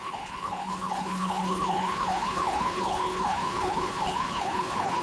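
A siren wailing in a rapid up-and-down sweep, about three cycles a second, without a break, over the steady hiss of heavy rain.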